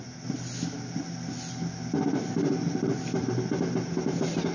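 Drums beaten in a fast, dense run of strokes that starts about two seconds in, over a low steady hum.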